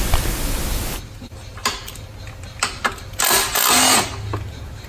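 Mostly near silence, with a few faint isolated clicks and a short faint rustle about three and a half seconds in, from gloved hands handling a cordless tool and intake manifold bolts.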